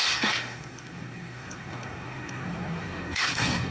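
A few short, sharp noises, two in the first half-second and another about three and a half seconds in, over a low steady hum that grows a little louder.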